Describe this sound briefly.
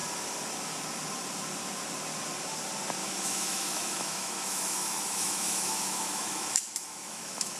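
Automatic car wash heard from inside the car.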